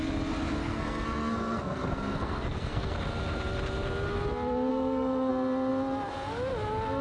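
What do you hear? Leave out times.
600cc superstock sportbike engine at racing speed, heard from on board over heavy wind rush. Its pitch climbs and drops sharply again and again as it shifts through the gears, with quick blips on the way down into corners.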